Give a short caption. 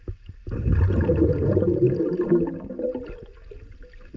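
Muffled underwater sound heard through a waterproof camera housing.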